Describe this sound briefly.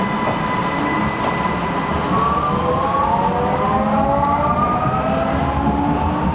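Vienna U-Bahn Type V metro train pulling out of a station and accelerating.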